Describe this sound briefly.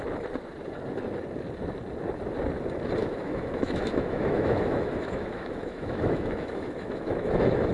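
Wind buffeting the camera microphone over the noise of a Giant Glory downhill mountain bike's tyres rolling fast over loose dirt and rock, with scattered short clatters from the bike over bumps.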